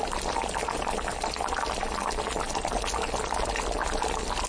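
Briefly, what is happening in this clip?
Pot of luosifen hotpot broth at a hard boil.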